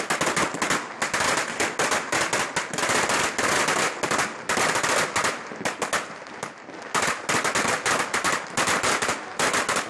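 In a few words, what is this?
firecrackers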